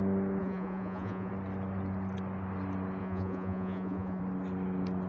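Steady engine hum, a vehicle idling with an even low tone.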